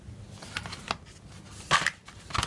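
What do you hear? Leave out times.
Cardboard Blu-ray digipak being handled and its panels folded over the plastic disc trays: card rustling and sliding in short swishes, with several sharp clicks and taps.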